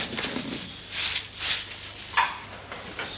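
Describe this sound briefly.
Personal belongings being handled and packed into a bag: irregular rustling, knocking and clatter of small objects.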